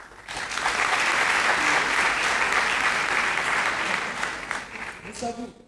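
Large theatre audience applauding, swelling within the first second, holding steady, then dying away near the end, where a voice is briefly heard.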